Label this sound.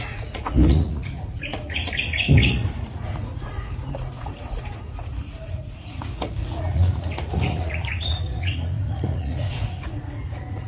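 bird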